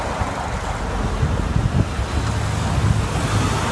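Wind buffeting the microphone of a camera riding along on a bicycle, a steady low rumble, with street traffic underneath.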